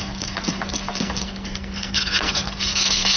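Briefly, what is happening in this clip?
An angle grinder running an 800-grit DA sanding disc against a steel axe head.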